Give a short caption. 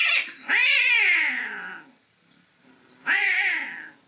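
Two male domestic cats fighting over territory.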